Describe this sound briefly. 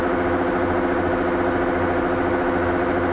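A steady machine hum at an even level, made of several constant tones over a low drone, with no change in speed.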